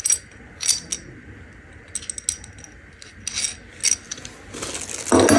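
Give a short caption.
Small metallic clinks from an extended scope mount being handled: its loose steel clamp nuts and washers rattle in a scattered series of sharp clicks with a ringing tail.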